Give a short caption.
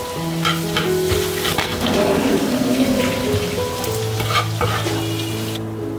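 Pig intestines and dried chillies sizzling in a hot oiled wok while a metal ladle stirs and scoops them.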